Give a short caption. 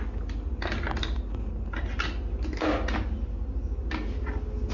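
Scattered light clicks and taps from multimeter test probes and hand tools being handled on a washing machine's steel top.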